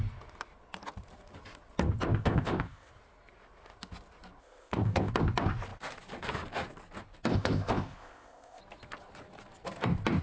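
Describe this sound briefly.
Small hammer nailing asphalt roofing shingles onto a wooden dog-kennel roof.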